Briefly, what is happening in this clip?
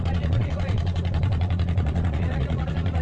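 A boat's engine running steadily with a constant low hum.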